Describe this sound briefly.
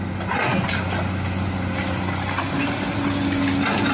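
Komatsu hydraulic excavator's diesel engine running steadily as it digs a dirt bank, with sharp clanks from the digging.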